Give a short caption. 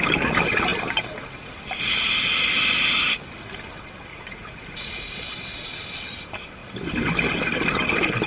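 A scuba diver breathing through a regulator underwater.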